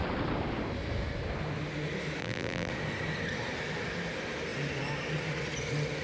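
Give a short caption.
Go-kart heard from onboard while lapping.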